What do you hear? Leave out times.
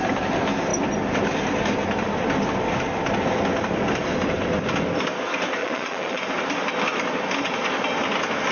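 EMD GP-9 diesel locomotive sounding its multi-tone air horn in the grade-crossing pattern: two long blasts, a short one and a final long one.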